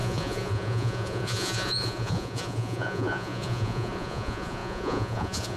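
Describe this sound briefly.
Sandwich-counter work: scattered clicks and knocks.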